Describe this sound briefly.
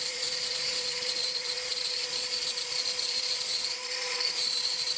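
Clarke benchtop bandsaw running with a steady motor hum, its blade cutting through a thick wooden block with a high-pitched hiss.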